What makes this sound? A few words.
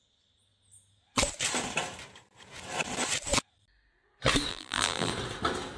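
rustling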